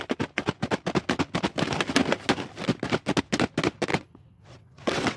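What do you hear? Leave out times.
Motorcycle drive chain clattering and sloshing in petrol inside a plastic drink bottle, shaken hard back and forth to wash the grime out of it. The rattling is fast and continuous.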